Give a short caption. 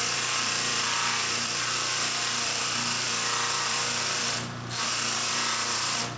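Small flap-wheel sander on an electric bench motor running steadily with a low hum, its abrasive flaps hissing against a carved wooden figure to soften its sharp edges and clean dirt off the ridges.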